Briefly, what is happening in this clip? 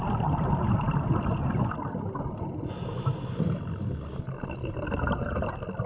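Muffled underwater water noise, a continuous low rumble with brief dips, heard through the waterproof housing of a camera carried by a swimming spearfishing freediver.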